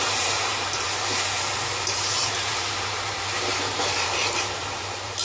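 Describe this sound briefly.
A metal spatula stirring and scraping shredded vegetables in a metal wok while they sizzle.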